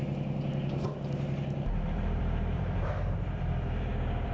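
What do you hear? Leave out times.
John Deere XUV865R Gator's diesel engine idling steadily, with scattered metal clanks and knocks as the plow mount is handled.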